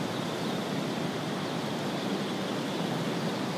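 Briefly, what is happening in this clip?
Wind blowing steadily through tall grass and cattails: an even hiss with no separate events.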